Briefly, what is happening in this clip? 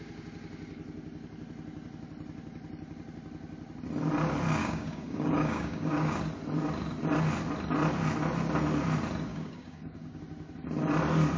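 Suzuki SFV650 Gladius 645 cc V-twin, just started, idling through a decat pipe and Leo Vince GP Pro slip-on exhaust.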